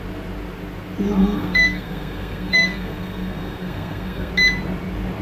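A Black+Decker air fryer's touch control panel beeping at each button press as the cooking time and temperature are set. Four short, high beeps, irregularly spaced one to two seconds apart.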